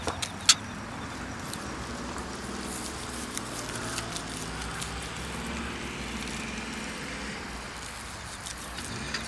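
A motor vehicle passing in the distance, its engine sound swelling over a few seconds and then fading, with a few sharp clicks in the first second.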